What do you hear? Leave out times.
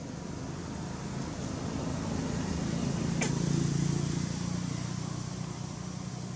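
A motor vehicle passing by.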